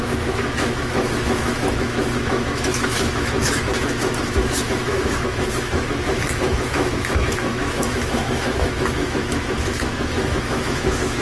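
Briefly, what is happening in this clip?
Paper towel being crumpled and wrapped around a cordless drill's chuck.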